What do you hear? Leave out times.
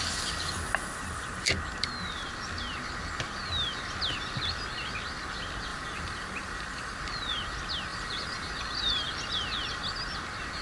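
Small birds calling with short falling chirps over a steady background hiss.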